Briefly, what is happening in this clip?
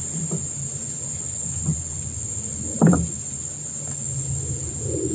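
Dull knocks against an aluminium boat hull as a rope is hauled in and coiled by hand.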